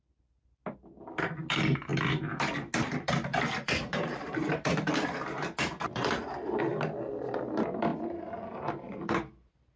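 Plastic ball rolling down a TrixTrack marble run of wooden and plastic track pieces: a continuous rolling rumble with many clicks and knocks as it runs over the wave-shaped slopes and track joints. It starts about half a second in and stops suddenly near the end.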